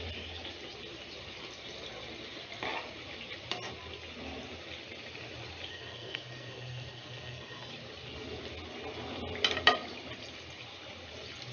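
Masala vadas (chana dal fritters) deep-frying in a kadai of hot oil, a steady bubbling sizzle. A spatula clicks against the pan a few times, most sharply twice about nine and a half seconds in.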